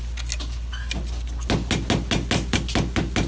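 A run of about eight sharp knocks, roughly five a second, in the second half: the circuit board of a PS4 power supply (ADP-160CR) being rapped on its edge against the workbench.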